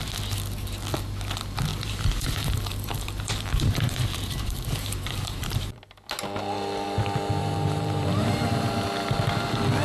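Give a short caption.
Electric hand mixer beating softened butter in a glass bowl.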